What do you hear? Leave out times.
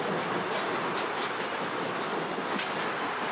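Container freight train wagons rolling away over a steel bridge.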